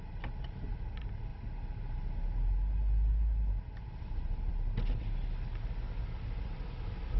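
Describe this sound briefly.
A car's engine and road noise heard from inside the car.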